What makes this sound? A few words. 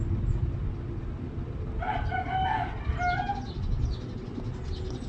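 rooster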